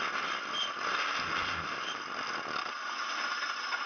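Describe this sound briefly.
Racing kart at speed on the track, heard from a camera on its nose.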